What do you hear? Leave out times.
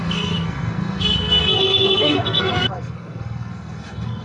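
Street traffic with vehicle horns honking.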